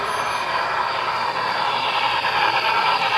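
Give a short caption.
HO scale model of a Union Pacific Challenger steam locomotive pulling yellow passenger cars, running past on the layout track.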